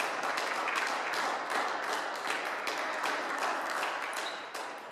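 Spectators in a sports hall applauding a won point, a dense patter of many hands clapping that dies away near the end.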